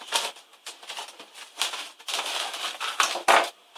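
Handling noise from an Asus K55VJ laptop's plastic casing as it is gripped and shifted on a desk: irregular scrapes and rustles, with two sharp clicks or knocks about three-quarters of the way through.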